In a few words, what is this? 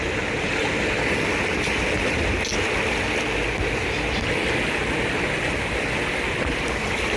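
river current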